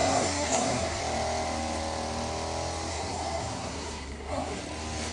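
Petrol string trimmer engine running at high revs as it cuts grass. Its pitch rises at the start and then holds, with a brief rev blip about four seconds in, and it grows fainter as the trimmer moves away.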